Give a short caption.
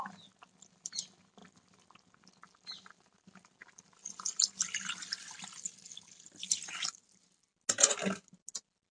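A metal spatula scrapes and knocks against a kadai in irregular strokes as chunks of bottle gourd are stirred.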